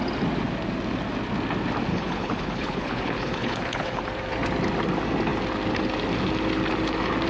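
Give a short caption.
Case 1650M crawler dozer's diesel engine working under load.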